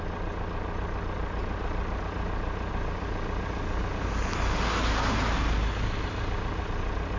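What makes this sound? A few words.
car engine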